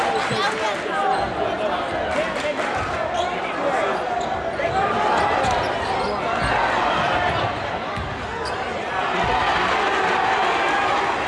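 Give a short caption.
Crowd noise in a packed high-school gymnasium during a basketball game: many voices shouting and chattering, with a basketball bouncing on the hardwood court.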